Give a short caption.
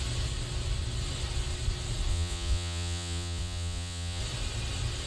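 Aerosol spray can releasing a continuous spray: a steady, even hiss with no breaks.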